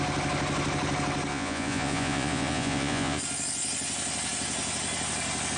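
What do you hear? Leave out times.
Band sawmill's engine running steadily.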